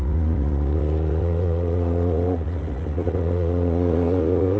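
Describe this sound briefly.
Kawasaki ZX-10R's inline-four engine pulling hard as the superbike accelerates, its note rising steadily.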